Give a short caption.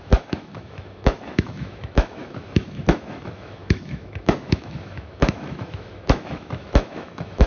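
A 500-gram, 25-shot consumer fireworks cake of peony and mine shots, firing in a zigzag.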